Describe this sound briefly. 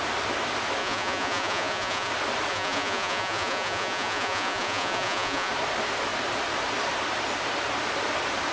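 Steady outdoor rushing noise, like running water.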